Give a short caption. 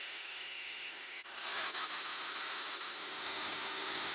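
Power tool cutting a steel plate.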